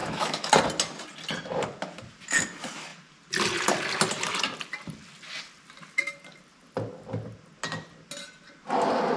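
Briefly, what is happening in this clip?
Glass canning jars, a ladle and pots clinking and knocking as hot bone broth is ladled into jars. The sounds come as irregular bursts with sharp clinks scattered through.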